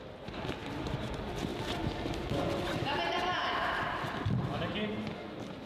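Echoing sports-hall sound of a competitor on an obstacle course: footsteps and knocks on the wooden floor and gym mats over background voices, which grow louder in the middle. A single heavy thud comes about three-quarters of the way through.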